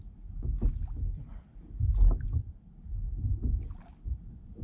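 A smallmouth bass being reeled in to an inflatable fishing boat: reel cranking and water sounds at the boat's side, with a few short knocks or splashes about a second apart, over a low rumble that comes and goes.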